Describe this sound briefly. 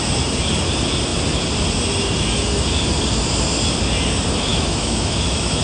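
Summer insect chorus: a steady, high-pitched shrilling at several pitches at once, unbroken throughout, over a low steady rumble.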